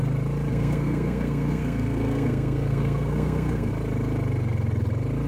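Bajaj CT 100 motorcycle's small single-cylinder four-stroke engine running steadily under way on a rough dirt track.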